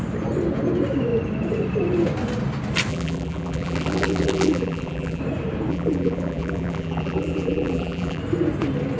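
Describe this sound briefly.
Several domestic pigeons cooing over and over, their low rolling coos overlapping throughout. Short, high falling chirps and a few brief sharp noises sound among them.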